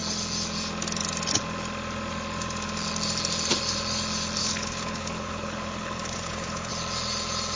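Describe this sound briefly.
Boat outboard motor idling with a steady low drone.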